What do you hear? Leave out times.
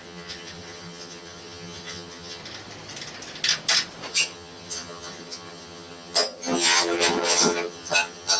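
Ratchet wrench clicking as the bolts holding the jointer's cutterhead bearing blocks are loosened.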